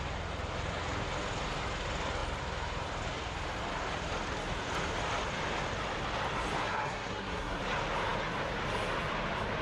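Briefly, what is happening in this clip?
MV-22 Osprey tiltrotor aircraft flying over the airfield: a loud, steady, low rumble of its proprotors and engines with a fast beat from the rotor blades.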